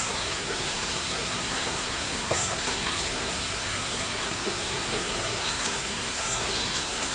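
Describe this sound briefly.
Small forest brook running over stones, a steady rush of water. Birds call over it.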